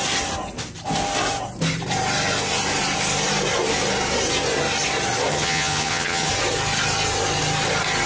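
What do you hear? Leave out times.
Pressure washer jetting water onto a rusty tractor's engine and front frame: a steady spraying hiss with a steady whine underneath.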